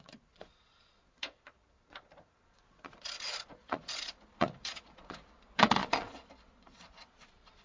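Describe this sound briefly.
Scattered clicks and clatter of a hand socket ratchet and metal bracket bolts being undone.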